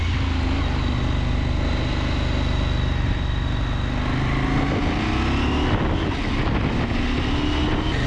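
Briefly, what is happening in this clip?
Motorcycle engine running while under way. The engine note rises and falls a few times.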